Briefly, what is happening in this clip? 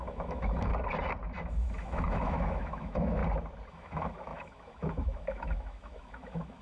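Log flume boat riding along its water channel: rushing, sloshing water in the trough, with irregular low thumps and rumbling.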